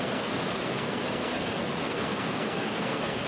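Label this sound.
waterfall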